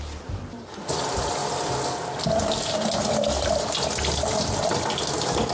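Kitchen tap running over hands rinsing a peeled potato in a stainless steel sink, splashing unevenly as the potato is turned in the stream. The tap comes on suddenly about a second in, and the rush eases near the end.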